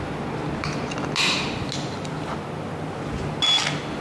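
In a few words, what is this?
cordless drill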